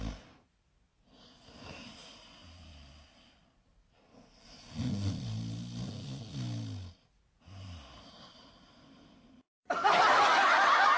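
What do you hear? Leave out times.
French bulldog snorting and grunting in several short bouts while licking and mouthing a metal doorstop.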